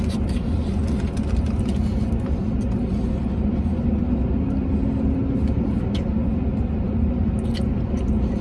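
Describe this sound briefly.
Steady low vehicle rumble heard from inside a car cab.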